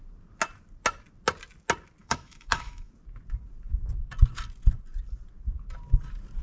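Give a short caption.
A steel masonry tool striking a hollow concrete block.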